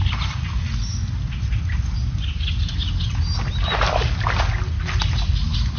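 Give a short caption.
Open-field ambience: a steady low rumble, typical of wind on the microphone.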